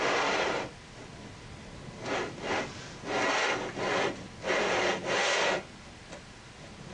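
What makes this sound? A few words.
rubbing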